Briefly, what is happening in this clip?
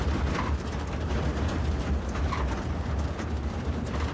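Car driving: a steady low rumble of engine and road noise, with a few short faint notes over it.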